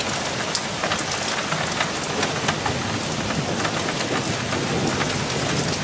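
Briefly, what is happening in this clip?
Steady rain falling during a thunderstorm.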